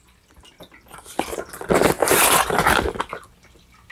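Cardboard box being handled and turned over in the hands: a crackling, scraping rustle of cardboard, loudest between about one and a half and three and a half seconds in.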